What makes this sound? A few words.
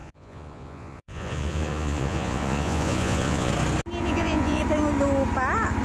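road roller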